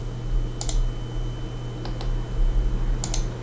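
Computer mouse button clicked four times, about a second apart, each click a quick double tick of press and release, over a faint steady low hum.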